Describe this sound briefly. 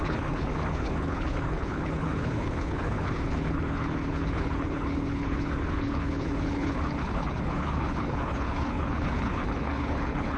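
Motorcycle engine running at a steady cruising speed, with heavy wind rushing over the microphone.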